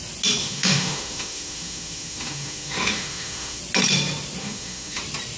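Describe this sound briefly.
Sharp metallic clinks of a wrench against the stainless-steel check valve fittings of a chemical injection pump head as the checks are tightened down: four louder clinks spread through, with a few fainter taps between.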